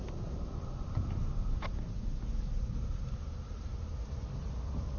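Crickets chirping steadily in the night, over a low, uneven rumble.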